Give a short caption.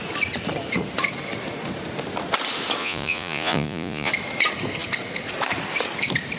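Badminton doubles rally: rackets striking the shuttlecock again and again at an irregular pace, with shoes squeaking on the court in between.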